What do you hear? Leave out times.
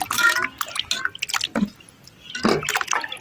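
Raw mutton pieces being washed by hand in a metal bowl of water.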